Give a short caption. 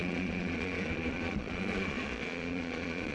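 SK Modified race car's small-block V8 at race pace, heard on board: the engine note drops going into each turn and climbs again down the straights, lap after lap.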